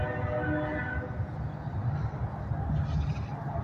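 A horn holding a chord of several steady tones, which stops about a second in, over a low steady rumble.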